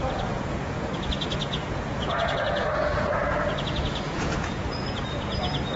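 Animal calls: a louder call lasting about a second midway and a short, sharp one near the end, over repeated high, rapid bird trills.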